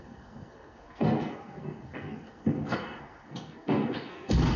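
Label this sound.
impacts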